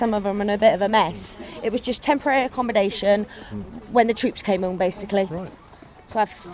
Efford Walk One: By subway talking about building houses - By subway talking about building houses